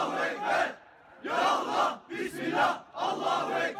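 A small group of men shouting slogans in unison, in short loud phrases with a brief pause about a second in.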